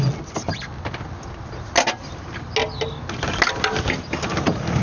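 Scattered sharp clicks and knocks of hands and hand tools working among parts in an engine bay, the loudest about two seconds in.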